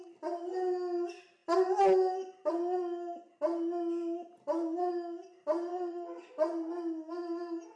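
Coonhound baying from a couch: a steady run of drawn-out howling calls, about one a second, each held on one pitch, the loudest about one and a half seconds in.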